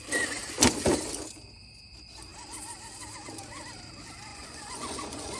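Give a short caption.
Laegendary Grando 1:10 RC crawler's electric motor and drivetrain whining, the pitch wavering and shifting with the throttle as the truck climbs and turns on stone steps.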